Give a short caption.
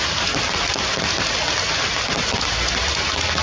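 Steady rain falling on forest foliage, with many sharp, irregular ticks of drops striking leaves and branches close by.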